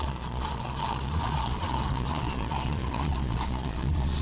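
Ice rattling and knocking in a plastic cup of iced coffee as it is stirred with a straw, repeated small clicks over a low rumble of wind on the microphone.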